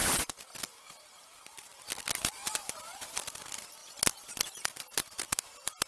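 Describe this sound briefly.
Pine boards being laid onto a wooden frame and a stack of boards, clacking and knocking against each other in a run of sharp wooden knocks.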